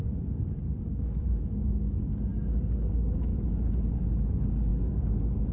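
Airbus A320 landing roll heard from inside the cabin: a loud, deep rumble of the wheels and engines on the runway. It swells a second or two in, as the ground spoilers deploy and the airliner decelerates.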